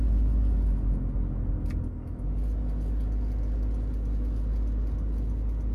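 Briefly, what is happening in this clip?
Honda Accord Cielo driving, its engine and road rumble heard from inside the cabin.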